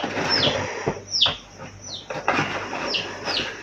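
A bird chirping: about six short chirps that each fall quickly in pitch, spaced unevenly over four seconds.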